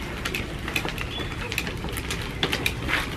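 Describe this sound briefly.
Wheelchair wheels rolling over gritty, gravel-strewn pavement as it is pushed, making a dense run of irregular small crunches and clicks over a steady low rumble.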